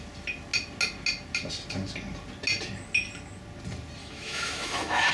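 Small paintbrush clinking against the rim of a glass jar of acetone: a quick run of light, ringing clinks over about three seconds. A brief soft hiss follows near the end.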